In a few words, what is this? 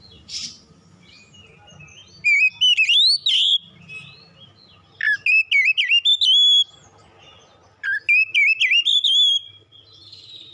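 magpie-robin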